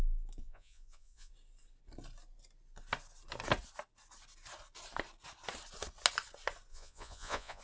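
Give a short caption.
A sheet of paper being folded and creased by hand: irregular rustling and crinkling, with sharp snaps and taps as the folds are pressed flat.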